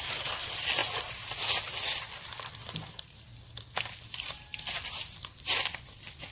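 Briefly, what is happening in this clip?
Dry wood crackling and rustling: a small twig fire burning between bricks while dry branches are laid on it, giving irregular crackles with a few louder sharp snaps.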